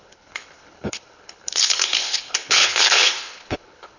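Thin plastic factory screen protector being peeled off a smartphone's glass screen: a few small clicks, then about a second and a half of loud crackling as the film comes away.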